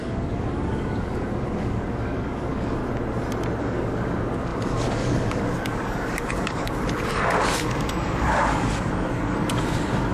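Steady road and engine noise inside a moving car's cabin. There are a few light handling knocks on the camera, and several brief indistinct voice sounds in the last few seconds.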